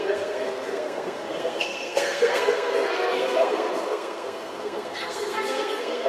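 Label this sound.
crowd chatter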